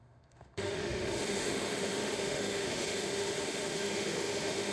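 Abrasive blast cabinet running: a loud, steady hiss of compressed air and blasting media starts abruptly about a second in, with a steady hum under it.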